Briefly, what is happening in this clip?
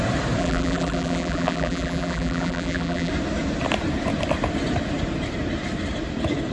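A locomotive-hauled train pulling away, its low rumble fading steadily as it moves off into the distance.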